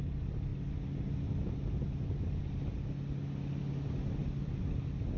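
Wind buffeting the microphone of a camera flying under a parasail, a steady low rumble with a constant low hum running underneath it.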